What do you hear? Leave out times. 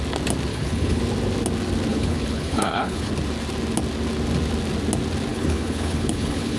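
Heavy rain falling on a moving car's roof and windshield, heard from inside the cabin as a steady hiss, over the low steady hum of the engine and road noise.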